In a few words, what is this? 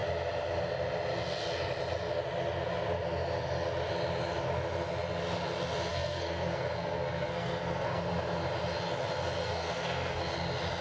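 turboprop aircraft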